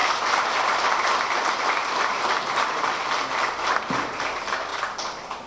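Audience applauding after a speech, many hands clapping at once, dying away near the end.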